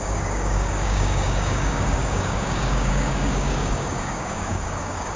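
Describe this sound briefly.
A motor vehicle passing on a nearby road.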